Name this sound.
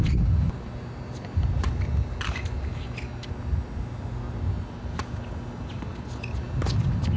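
wind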